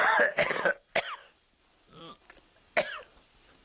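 A man coughing into his hand: one loud, rough cough right at the start, followed by a few short throat-clearing sounds about one, two and three seconds in.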